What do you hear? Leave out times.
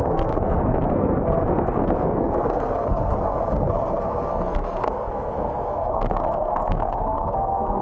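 Riding noise from a moving bicycle.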